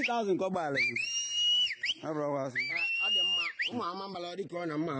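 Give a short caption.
A high whistle over men's voices.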